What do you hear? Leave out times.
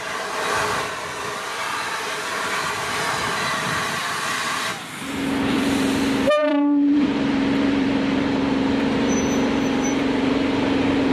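Southern Railway Merchant Navy class steam locomotive No. 35006 working past, a steady noise.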